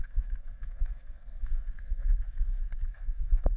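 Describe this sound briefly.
Mountain bike riding fast down a dirt singletrack, heard from a helmet camera.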